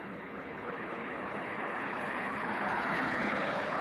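A passing vehicle's rushing noise, swelling to a peak about three seconds in and then starting to fade.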